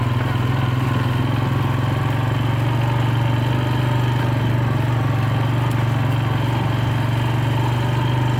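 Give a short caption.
ATV engine running steadily as it rides along a dirt trail.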